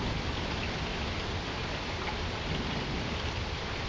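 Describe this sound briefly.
Steady rain falling, with low rumbles of thunder.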